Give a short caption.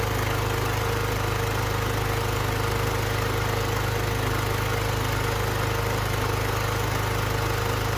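The 18 hp Kohler engine of an Ariens Zoom 1840 zero-turn mower running steadily.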